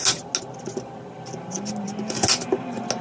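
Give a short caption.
Kitchen knife cutting Korean radish on a bamboo cutting board: irregular sharp knocks as the blade strikes the board, with faint scraping between the cuts.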